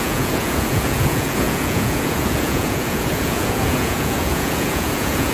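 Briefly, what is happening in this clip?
Loud, steady rush of the Niagara River's white water pouring over the brink of the falls close by.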